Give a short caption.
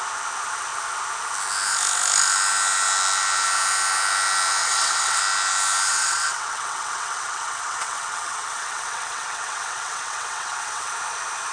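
Jooltool abrasive sharpening system running, with a steady motor hum and a high grinding hiss. The hiss grows louder for two long spells where a tool is held to the abrasive.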